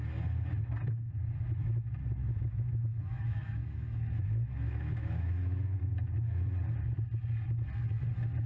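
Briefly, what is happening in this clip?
Demolition derby car's engine running loud and distorted inside the stripped cabin.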